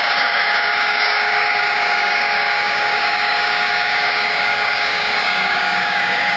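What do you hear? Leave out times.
N scale model hopper train running on the layout's track.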